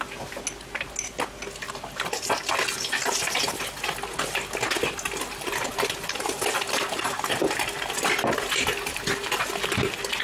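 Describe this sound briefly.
Eggs frying in hot oil in a shallow pan.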